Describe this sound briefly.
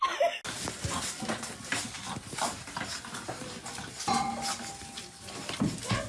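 Two puppies play-fighting: short puppy noises over a stream of scuffling and clicking.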